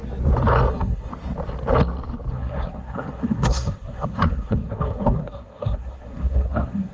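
Wind buffeting and handling rumble on a hand-held or body-worn camera microphone as the wearer moves, with scattered sharp pops and clicks, one loudest about halfway through.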